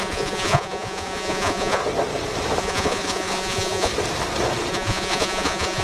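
Giant mining haul truck tipping its dump body: its engine runs under load while a mass of rock pours out of the raised bed. The result is a steady rushing noise with scattered knocks of falling stone.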